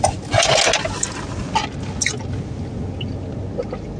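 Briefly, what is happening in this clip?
Close-up eating sounds: chewing.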